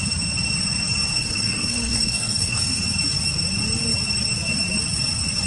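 Outdoor background of steady, high-pitched insect drone over a low rumble, with a couple of faint short wavering sounds.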